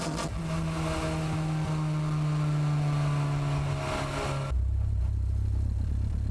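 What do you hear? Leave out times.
The four-cylinder engine of a 1992 Honda Accord fitted with individual throttle bodies, heard from inside the car while driving. Its pitch climbs and dips with the throttle.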